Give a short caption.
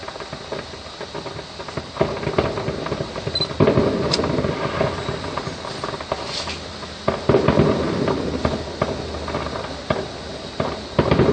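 Distant aerial fireworks bursting: several clusters of bangs and crackles.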